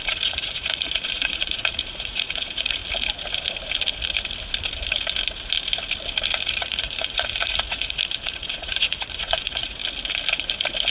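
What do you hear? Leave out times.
Underwater ambience heard through a submerged camera: a steady water hiss peppered with dense, fine crackling clicks throughout.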